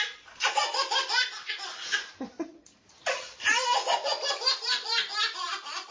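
A baby laughing hard in two long fits of quick, repeated laughs, the second starting a little after the middle.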